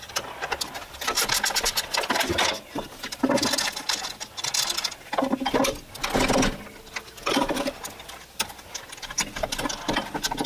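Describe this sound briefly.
Wrench working on the burner-tube fittings of a Weber gas grill, with irregular metal clanks and knocks and stretches of rapid clicking, as the old burner tubes are worked loose.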